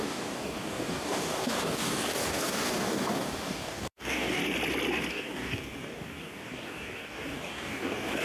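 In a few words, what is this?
waves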